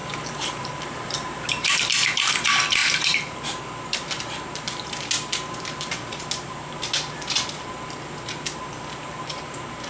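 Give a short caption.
A corgi digging with its front paws in a full water bowl: rapid splashing and scraping, with the bowl clattering on the tile floor. There is a long bout.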